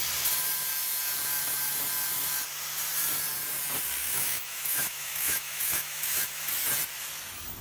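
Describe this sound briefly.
Angle grinder with an abrasive disc grinding the edge of a small forge-welded tool-steel billet: a steady rasp over the motor's whine.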